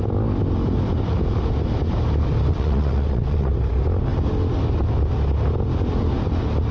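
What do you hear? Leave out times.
Junior dragster's single-cylinder engine running steadily at low revs as the car rolls slowly and slows down, heard from an onboard camera.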